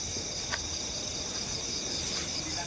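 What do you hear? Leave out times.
Night insect chorus: a steady, shrill trilling of several high pulsing layers.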